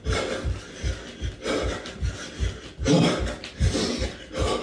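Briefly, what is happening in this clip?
A man breathing hard and panting through burpees and jogging on the spot, with quick repeated thuds of feet and hands on the floor.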